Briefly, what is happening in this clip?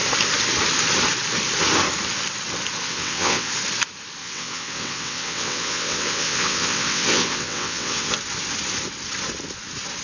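Hail and heavy rain pelting down on the ground and deck in a dense, steady hiss.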